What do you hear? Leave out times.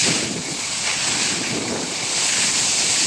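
Wind rushing over the microphone during a downhill run, mixed with the hiss and scrape of edges sliding over packed snow.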